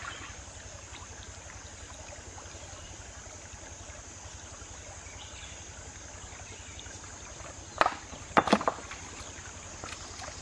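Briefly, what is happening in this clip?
Hands sloshing in a shallow rocky stream and moving stones: scattered splashes and stone knocks.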